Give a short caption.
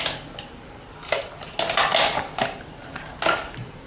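Steel spoon clinking against a glass bowl, with a plastic packet crinkling as thick idli batter is squeezed out of it into the bowl.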